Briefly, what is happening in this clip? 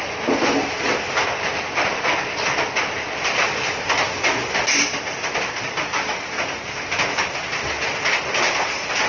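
Heavy rain pouring down, a steady hiss thick with close drips and patters.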